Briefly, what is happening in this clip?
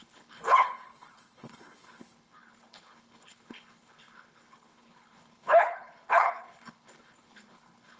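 English Springer Spaniels barking at a squirrel on the fence.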